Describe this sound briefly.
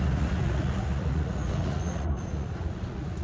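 Steady low rumble of road vehicles.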